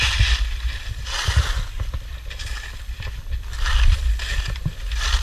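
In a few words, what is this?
skis on snow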